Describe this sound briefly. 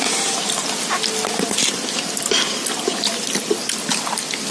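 Hand eating: fingers squishing rice in a steel bowl of water and scooping curry from a steel plate, with faint wet smacking, many small clicks and chewing.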